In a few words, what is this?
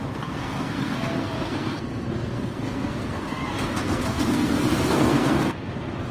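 roller coaster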